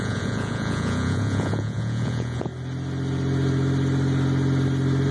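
Lifted Toyota pickup rock crawler's engine pulling it slowly up a rutted sandy climb. The revs rise a little, dip with a brief click about halfway through, then hold steady and a bit louder.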